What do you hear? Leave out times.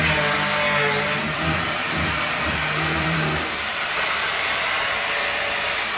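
An angle grinder with a cutting disc spins up and cuts steadily into the sheet steel of a car body's rear wheel arch, throwing sparks. Its pitch and load shift as the disc bites.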